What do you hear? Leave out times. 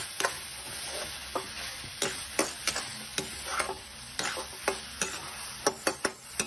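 Flat steel spatula scraping and knocking against a steel pan as grated carrot halwa is stirred and fried after the sugar has gone in, with a steady sizzle underneath.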